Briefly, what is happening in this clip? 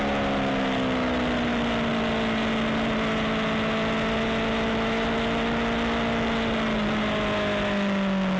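Aprilia Tuono sport bike engine running hard on track, heard from the saddle over heavy wind rush.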